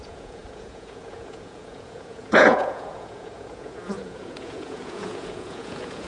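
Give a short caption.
A bushbuck's alarm bark.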